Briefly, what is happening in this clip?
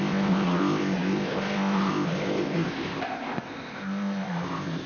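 Tatuus F4 T-021 Formula 4 cars' turbocharged four-cylinder engines running hard.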